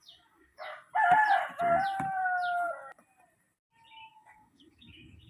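A rooster crowing once, a short first note followed by a long held one. A small bird's repeated short, falling chirps run through it.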